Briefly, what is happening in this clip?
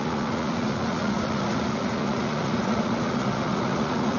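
John Deere 8R tractors working under load, pulling KMC peanut pickers with their picking machinery running: a steady drone of diesel engines and threshing machinery.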